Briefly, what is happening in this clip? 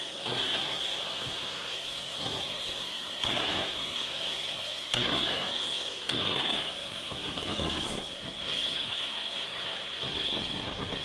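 A 3-ton impressed-die forging hammer strikes a glowing crankshaft forging about half a dozen times.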